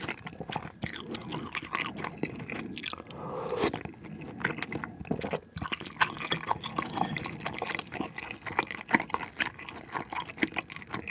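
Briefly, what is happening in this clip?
Close-miked wet eating sounds: chewing, smacking and slurping of pork-and-rice soup and a soft dumpling, with small spoon clicks against the bowl.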